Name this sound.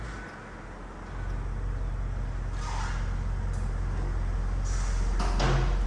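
car engine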